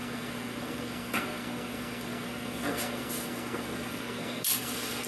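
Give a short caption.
Body hammer striking the bare steel lower fender of a 1970 Buick Wildcat, tapping out dents in the distorted sheet metal. One blow.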